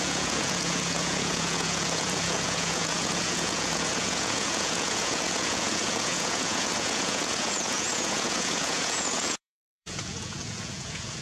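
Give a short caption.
Heavy rain falling steadily on wet ground, a loud, even hiss.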